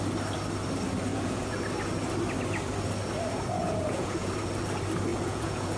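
Tropical garden ambience: a steady bed of noise with a constant low hum, faint chirps, and one short low bird call that rises and falls about three and a half seconds in.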